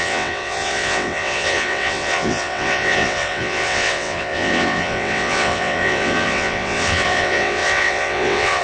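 A steady engine drone, its pitch wavering slightly.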